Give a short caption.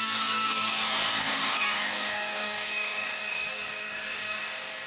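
Radio-controlled model helicopter flying, a steady high whine of motor and rotor.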